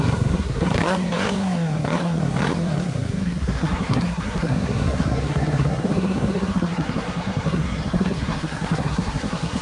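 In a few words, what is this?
motorcycle exhaust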